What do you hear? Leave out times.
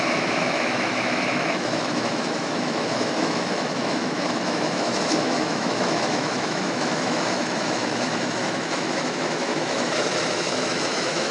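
A steady, even noise with no distinct events.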